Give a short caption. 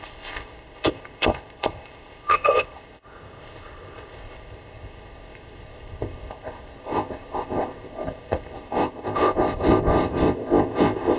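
Wood being worked with hand tools.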